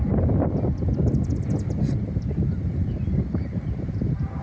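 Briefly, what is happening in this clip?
Low rumble of a departing Metra commuter train dying away, mixed with wind buffeting the microphone.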